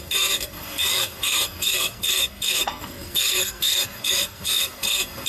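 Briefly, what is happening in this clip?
Circular saw blade teeth being sharpened one by one on a motor-driven grinding wheel.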